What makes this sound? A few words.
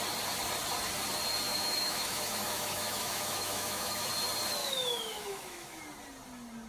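balloon pump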